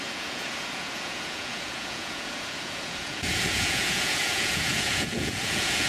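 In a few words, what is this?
river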